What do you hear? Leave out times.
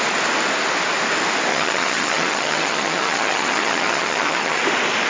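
Shallow mountain creek rushing over rocks in white-water riffles, a steady rush of water.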